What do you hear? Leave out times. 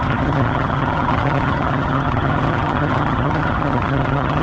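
Heng Long Tiger II radio-controlled model tank driving on pavement: its metal tracks clatter and rattle with a steady whine from the drive motors and gearboxes. The sound holds steady.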